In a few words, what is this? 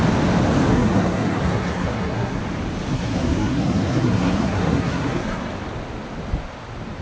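ocean waves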